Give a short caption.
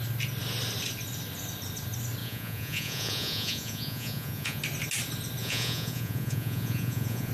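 Birds chirping with short gliding calls.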